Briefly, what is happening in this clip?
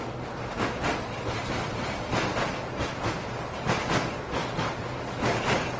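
Tram running along the rails, its wheels clattering over the track above a steady low hum.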